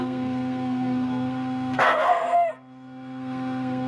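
Shiba Inu vocalizing: a long, steady-pitched moan. About two seconds in it breaks into a short, louder yelp that falls in pitch, then the moan resumes.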